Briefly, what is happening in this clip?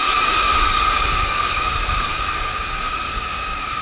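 Lockheed C-5 Galaxy's four turbofan engines whining as the jet comes in low and passes overhead. The high jet whine sinks in pitch, climbs again as the aircraft draws close.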